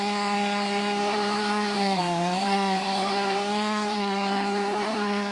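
Petrol chainsaw running at high revs, cutting through a wooden post; its pitch dips briefly about two seconds in, then comes back up.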